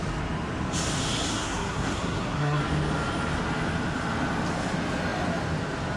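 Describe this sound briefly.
Car interior noise while driving slowly.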